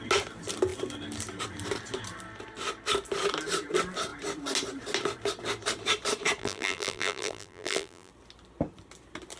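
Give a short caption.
A plastic drink bottle being sawn through with a pocket knife.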